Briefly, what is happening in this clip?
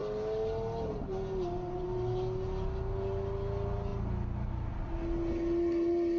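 A sports car's engine accelerating hard.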